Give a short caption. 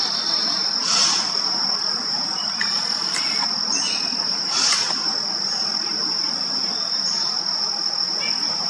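Steady high-pitched insect drone.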